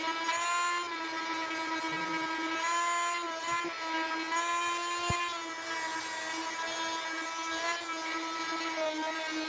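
Corded oscillating multi-tool with a triangular sanding pad running steadily while sanding wood, a constant high buzzing whine whose pitch dips slightly now and then as it is pressed into the work.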